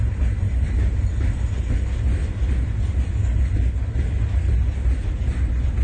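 Container wagons of a long freight train rolling past, a steady low rumble of steel wheels on the rails.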